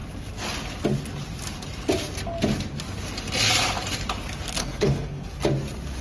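Metallic packing film rustling and crinkling as it is worked by hand over the steel forming collar of a vertical packing machine. Several short knocks come through, and there is a louder crinkle about three and a half seconds in.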